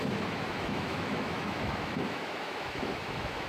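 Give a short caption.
Marker pen writing on a whiteboard: a few faint, brief taps and strokes over a steady background hiss.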